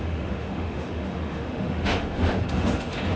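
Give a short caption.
Blackpool Balloon double-deck tram running along the track, heard from inside the saloon: a steady low rumble of wheels and running gear.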